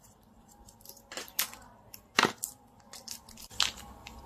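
Plastic packaging of a wireless clip-on microphone kit being handled: a run of sharp clicks and crinkles as small parts are taken from the plastic tray and a small plastic bag, the loudest about two and a half seconds in.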